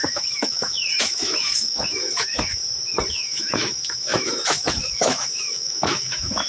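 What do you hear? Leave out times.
Insects drone in a steady high whine while footsteps crunch irregularly on a dirt path with leaf litter.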